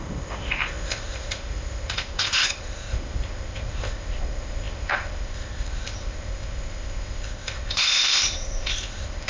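Steel washers and nuts clinking against a threaded steel rod as they are slid and turned onto it by hand: scattered light clicks, with the loudest jingling clinks about seven and a half seconds in and again near the end. A faint steady hum runs underneath.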